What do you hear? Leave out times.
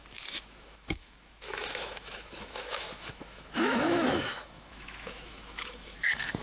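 A blade scraping and carving into a wooden log, with scattered sharp knocks and clicks.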